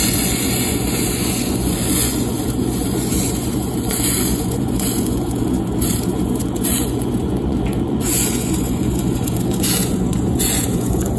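Pancake batter sizzling in a hot frying pan on a gas stove as it is poured in, with faint irregular crackles over a low steady hum.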